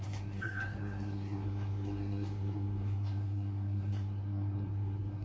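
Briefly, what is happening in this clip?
Refurbished 1994 Mitsubishi elevator car travelling between floors, heard from inside the car: a steady low hum with a few constant tones.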